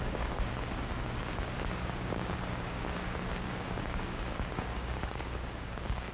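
Steady static hiss over a low hum, with irregular crackling clicks scattered through it. It starts and cuts off abruptly.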